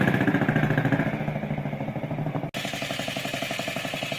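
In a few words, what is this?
motorcycle engine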